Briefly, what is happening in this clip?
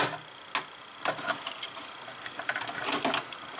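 Irregular small clicks and taps of a wire and a small screwdriver being worked at the screw terminals of a relay board in a control cabinet.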